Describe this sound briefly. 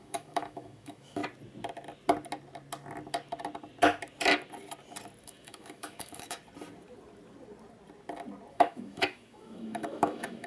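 Irregular light clicks and taps as a small screwdriver pushes small 3D-printed plastic parts into a plastic hexagon frame and the parts knock together.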